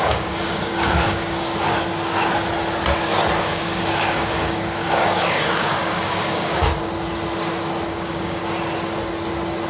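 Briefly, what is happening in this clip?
A 1985 cylinder vacuum cleaner running with a steady motor hum.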